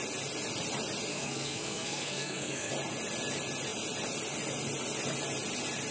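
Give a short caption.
Industrial washing and drying machine for acrylic boards running: a steady rushing hiss of water spray jets playing over its brush rollers.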